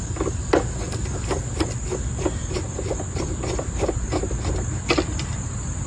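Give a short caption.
Light clicks and taps of a screwdriver turning out the screws of a motorcycle's chrome headlight trim, with a few sharper metallic knocks.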